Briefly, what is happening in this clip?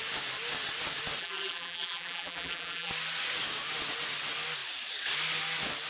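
Angle grinder with a cut-off wheel cutting steel plate, its motor pitch wavering as the wheel is loaded and eased off.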